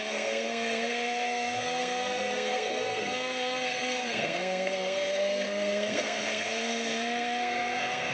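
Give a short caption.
Chainsaw engine revved again and again.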